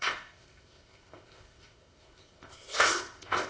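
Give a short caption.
Kitchen clatter of dishes and cutlery.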